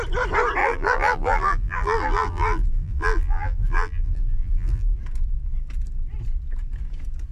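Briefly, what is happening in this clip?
Several sheepfold guard dogs barking rapidly and overlapping, heard from inside a moving car over a steady low engine and road rumble.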